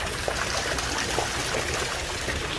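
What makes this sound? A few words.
fountain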